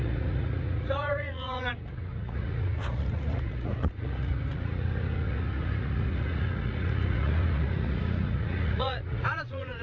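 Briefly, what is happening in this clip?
Side-by-side UTV's engine running steadily under way.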